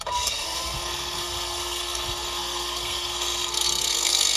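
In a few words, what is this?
angle grinder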